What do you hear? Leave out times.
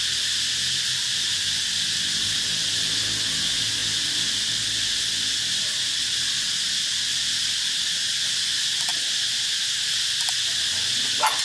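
Golden retrievers play-fighting.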